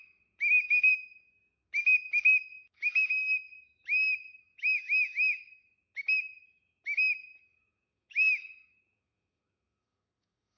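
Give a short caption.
A person whistling short, high notes in quick runs of two or three, calling a baby Alexandrine parakeet to fly to the hand.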